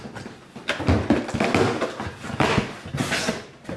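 A utility knife slicing the packing tape on a cardboard shipping box, then the cardboard flaps being pulled open: a run of sharp, irregular scrapes and rustles.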